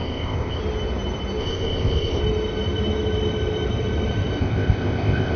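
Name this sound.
train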